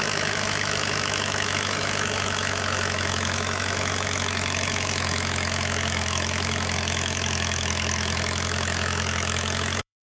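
Old crawler bulldozer's engine running loud and steady, heard close up from the machine itself as it travels along a gravel road.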